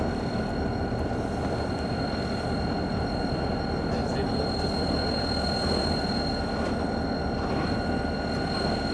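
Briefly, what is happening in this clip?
Diesel locomotive engine of a GP40M-3 running steadily at low power, a constant rumble with a steady high whine above it.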